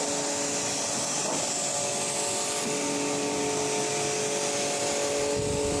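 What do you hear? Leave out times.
Kärcher pressure washer running: a steady hiss of the high-pressure water jet striking a car's bodywork over the pump motor's even hum.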